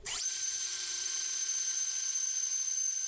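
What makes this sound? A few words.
drill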